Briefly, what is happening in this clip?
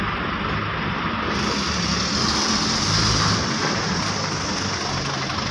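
Heavy cargo truck's diesel engine running at low speed as it drives up the ferry's loading ramp, over a steady mechanical hiss.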